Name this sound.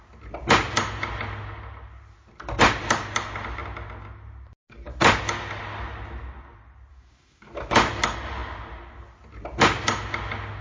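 film soundtrack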